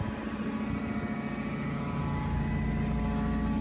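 Gasoline engine of a Broderson IC-80 carry deck crane running steadily, getting louder and heavier about two and a half seconds in.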